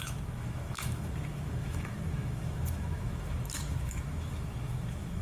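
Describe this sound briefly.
A person chewing a bite of baked salted-egg-yolk mooncake with a hard, sugary crust: soft chewing with a few sharp, crisp crunches spread through, over a steady low hum.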